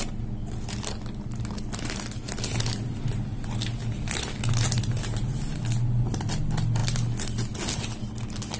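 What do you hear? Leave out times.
Plastic courier mailer bag crinkling and tearing as it is cut and pulled open by hand, in irregular crackly bursts.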